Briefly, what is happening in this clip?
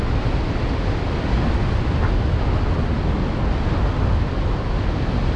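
A car driving, heard as steady wind buffeting on the camera's microphone over tyre and road noise, a constant low rumbling hiss with no distinct engine note.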